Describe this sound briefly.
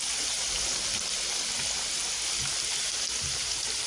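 Potato wedges deep-frying in hot oil: a steady sizzle dotted with small crackles.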